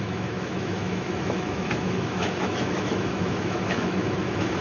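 Wooden spatula stirring and scraping tiwul (cassava rice) as it fries in a nonstick frying pan, with short scrapes every second or so over a steady low hum and frying noise.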